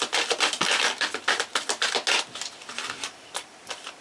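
A deck of tarot cards being shuffled by hand: a fast run of crisp card clicks that thins out and fades after about two and a half seconds.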